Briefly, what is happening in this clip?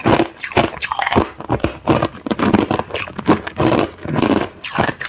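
Clear ice being bitten and chewed close to a clip-on microphone: a dense run of sharp cracks and crunches, with a couple of short pauses.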